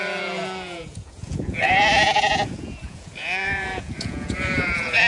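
Zwartbles lambs bleating as the flock runs across the grass: several separate bleats with a wavering pitch, one after another.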